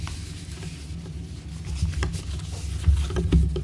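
Paper sheets being handled and turned at a lectern, rustling and crackling close to the microphone, with two dull bumps about three seconds in.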